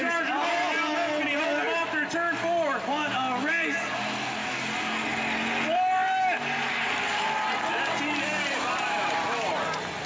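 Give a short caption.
Street cars racing on an oval track, their engines running hard under acceleration, mixed with spectator voices.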